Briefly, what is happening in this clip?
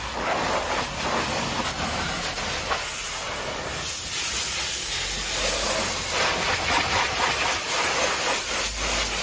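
A pressure washer's high-pressure water jet blasting mud off a Jeep's tyre and wheel arch: a steady spray that hardly changes.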